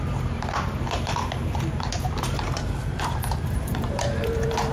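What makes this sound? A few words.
horse hooves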